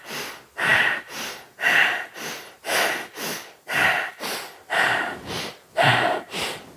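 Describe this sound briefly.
Breath of fire.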